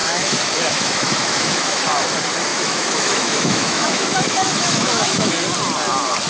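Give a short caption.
Shallow surf washing and splashing, with many people's overlapping voices and wind on the microphone.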